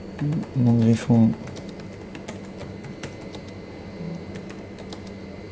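Typing on a keyboard: faint, irregular keystroke clicks, a few at a time, as a comment is typed out. A man murmurs a few words about a second in.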